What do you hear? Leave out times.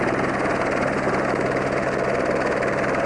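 Eurocopter AS350 Esquilo police helicopter running on the ground with its main rotor turning: a steady, loud turbine and rotor noise with a constant low hum.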